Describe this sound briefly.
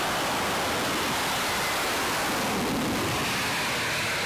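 Jet noise from F-35B Lightning II fighters. It builds to a very loud stretch with a falling pitch.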